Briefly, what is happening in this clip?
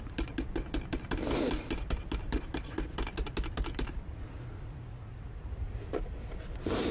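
Small hard fishing pellets trickled from a plastic lid into a plastic bait tub, rattling in quick runs of clicks with short pauses between.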